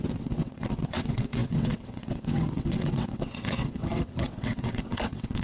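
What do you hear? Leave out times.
Sticky homemade shaving-cream slime being kneaded and stretched between the hands: irregular soft crackling and sticky clicks, with a few sharper snaps as it pulls apart.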